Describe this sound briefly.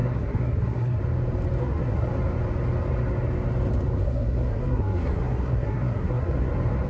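Maruti Suzuki Swift cruising near its top speed, about 150–160 km/h with the engine held near 4,000 rpm, heard from inside the cabin: a loud, steady drone of engine, tyres and wind with a low rumble and a constant hum.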